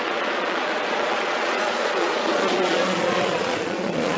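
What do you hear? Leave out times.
410 winged sprint cars racing past on a dirt oval, their 410-cubic-inch methanol V8 engines running hard. Several engine notes waver and drop as the cars go by.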